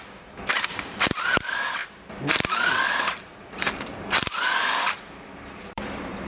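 Pneumatic wrench running out the bolts of an engine's rear main seal housing. It runs in several short bursts of air hiss, each under a second, and each has a whine that rises as the motor spins up.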